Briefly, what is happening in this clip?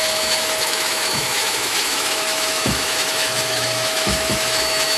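iwoly V600 corded stick vacuum running at full suction on spider webs: a steady motor whine over rushing air, with a few light knocks.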